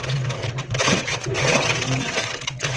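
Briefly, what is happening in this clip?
Aluminium foil crinkling and crackling in quick irregular bursts as it is folded and pressed closed by hand around a food packet.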